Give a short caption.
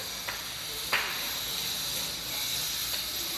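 Short, irregular metal knocks and clanks, about six of them, from workers dismantling and shifting automatic ticket gates, over a steady high hiss.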